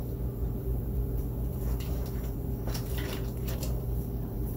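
Plastic ventilator tubing being handled and connected, with a few faint clicks and rustles, over a steady low hum from running equipment.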